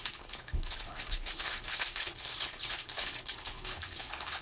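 Foil wrapper of a Panini Mosaic NBA trading card pack crinkling and rustling as it is handled and pulled at to open it, with a dull thump about three-quarters of a second in.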